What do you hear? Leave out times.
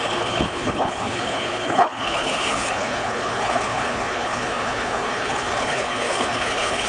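Steady engine drone of snow-clearing machinery running.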